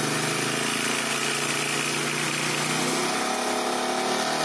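Small ATV engine idling, its pitch creeping up a little in the second half.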